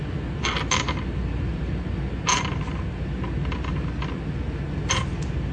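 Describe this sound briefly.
A few short, light taps and clicks.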